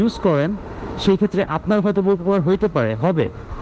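A man talking continuously, with road and traffic noise from riding a motorcycle in city traffic underneath.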